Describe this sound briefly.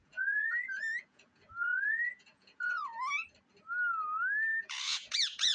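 Indian ringneck parakeet calling: short whistles that rise, fall or waver, broken by bursts of harsh chatter.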